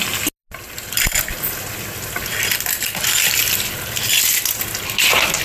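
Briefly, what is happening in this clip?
Mussel shells clicking now and then as they are cleaned by hand over a plastic colander.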